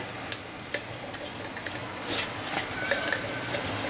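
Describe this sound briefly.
Ground spice powder pouring out of a stainless-steel mixer-grinder jar into a steel bowl: a steady dry rasping, with many small metal clicks and clinks from the jar and bowl.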